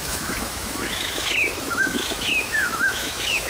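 A bird calling over and over, a quick falling chirp with a little upturn at the end, about twice a second, over soft rustling and handling of leaves.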